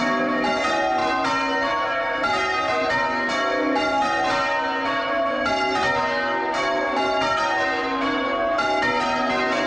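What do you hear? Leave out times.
A ring of six church bells, tenor 9 cwt in A♭, rung full circle in change ringing and heard close up in the bell chamber.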